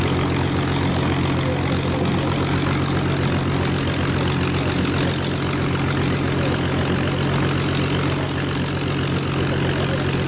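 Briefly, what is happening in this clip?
Rolls-Royce Griffon V12 engine of a five-bladed Supermarine Spitfire running steadily at low, idling power as the fighter taxis.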